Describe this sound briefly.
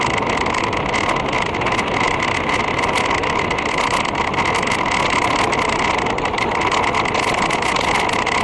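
Steady rushing of wind and tyre noise from a mountain bike ridden on a gravel road, heard from a camera mounted on the bike.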